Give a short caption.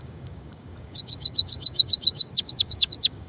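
White-headed munia singing.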